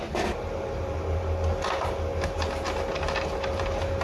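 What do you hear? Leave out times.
A few sharp clicks and knocks.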